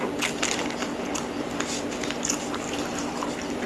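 A person chewing food close to the microphone, with scattered wet mouth clicks and small crunches over a steady low hum.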